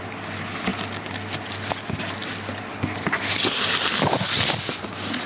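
Satin ribbon and a cardboard gift box being handled: soft rustles and small clicks as the ribbon is untied and pulled free, with a longer rustling slide about three seconds in, over a steady low hum.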